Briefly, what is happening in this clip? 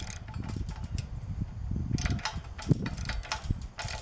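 Socket ratchet wrench clicking in a quick, uneven run as it is swung back and forth, tightening the nut on a hinge carriage bolt.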